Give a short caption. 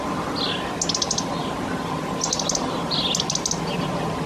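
European serin twittering.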